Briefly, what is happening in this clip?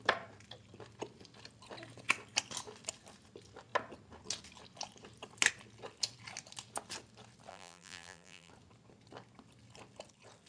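Close-up eating by hand: chewing and biting on mutton and biryani rice, with many sharp mouth clicks. The hands tear meat and work the rice in oily curry.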